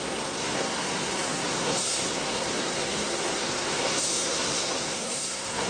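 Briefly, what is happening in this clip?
Wilcom AutoTuft robotic tufting machine running, a steady mechanical hum and chatter like a sewing machine.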